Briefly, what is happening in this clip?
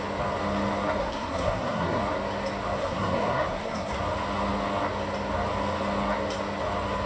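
Electric hand mixer running steadily, its beaters working a crumbly flour mixture in a stainless steel bowl, with a few sharp clicks along the way.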